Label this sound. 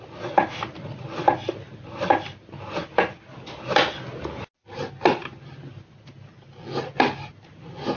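knife chopping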